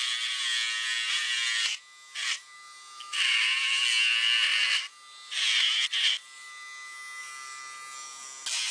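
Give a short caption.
Dremel rotary tool running with a steady high whine.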